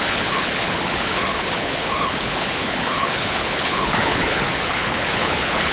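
Steady wash of sea surf mixed with wind noise. Five faint short chirps come through about once a second.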